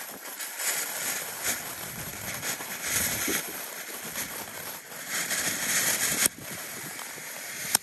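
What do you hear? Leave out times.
Wrath of Hydra firework fountain burning: a steady hiss of spraying sparks.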